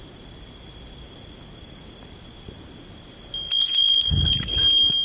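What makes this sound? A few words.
cricket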